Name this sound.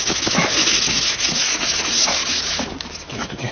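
rubbing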